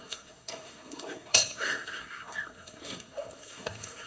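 Metal serving spoons clinking against serving bowls and plates on a dinner table, a series of light clicks with one loud clink about one and a half seconds in.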